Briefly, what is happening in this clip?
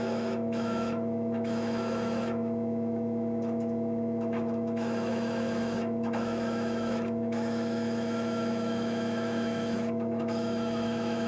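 Cordless drill drilling into the steel inner door panel of a 1941 Chevy truck.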